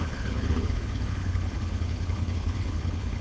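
ATV engine running steadily, with no sharp changes in pitch or loudness.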